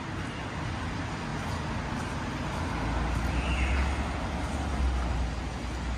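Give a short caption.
City street ambience: road traffic passing on a nearby avenue.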